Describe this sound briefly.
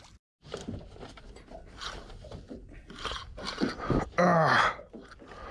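Scattered clicks, knocks and scrapes of a fishing rod and spinning reel being handled while jigging.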